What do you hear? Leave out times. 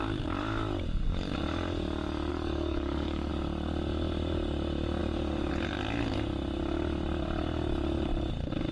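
Single-cylinder four-stroke trail bike engine running under throttle on a rough dirt climb, revs rising and falling, with clatter and knocks from the bike over rocks and ruts.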